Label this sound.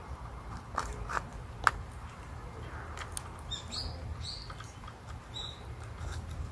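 bird chirps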